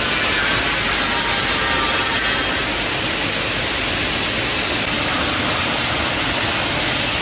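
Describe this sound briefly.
Water churning and rushing steadily through a stainless-steel chicken-washing tank on a poultry processing line.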